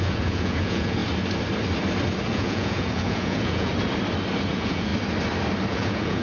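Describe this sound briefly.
Container freight train's wagons rolling past on the track beside the platform.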